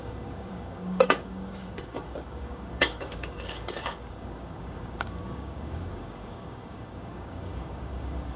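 A few sharp clinks and clatters of dishes and metal utensils, a plate being set down and handled among metal pots and a frying pan: the loudest pair about a second in, a cluster around three to four seconds in and one light click after that, over a steady low background noise.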